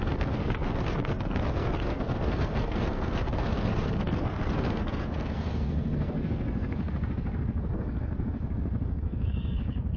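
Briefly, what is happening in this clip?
Wind rushing over the microphone of a camera on a moving motorcycle, with the engine running underneath.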